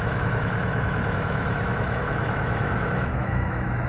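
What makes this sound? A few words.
tractor engine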